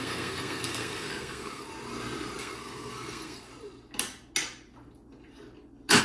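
Electric stand mixer running steadily, then fading out a little over halfway through. A few sharp knocks follow, the loudest near the end.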